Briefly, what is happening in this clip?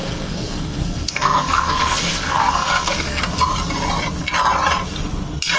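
Water pouring from a steel bowl onto sugar in a kadhai.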